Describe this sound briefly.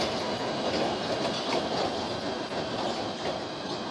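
A train passing on the rails, its wheels clicking over the rail joints, the sound fading steadily as it moves away.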